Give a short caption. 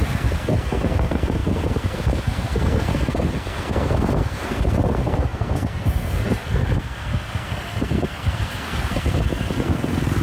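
Wind buffeting the microphone of a phone carried on a moving motorbike, a steady low rumble with frequent short gusts, over the motorbike's engine and the surrounding street traffic.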